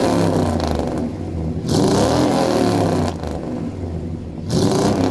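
Lowered OBS Chevrolet K1500 Z71 pickup's 5.7-litre L31 Vortec V8, heard through a Magnaflow stainless steel cat-back exhaust, idling and revved in three throttle blips: one at the start, one about one and a half seconds in and one about four and a half seconds in.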